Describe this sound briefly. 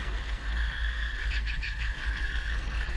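Racing kart engine at speed, recorded onboard, its note dipping and rising as the kart brakes and accelerates through the corners, over a constant low rumble of wind on the microphone.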